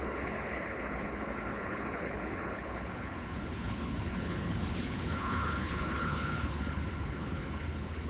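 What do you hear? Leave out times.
Diesel train engine running at a distance, a steady low drone that swells and eases a little as the train approaches.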